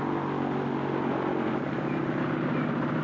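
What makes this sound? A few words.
airboat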